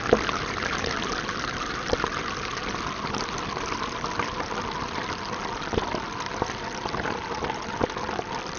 Sound effects > Objects / House appliances
Gladys Hydrophone recording of water pouring into a bathroom sink from a tap at various flow rates including draining water from the sink.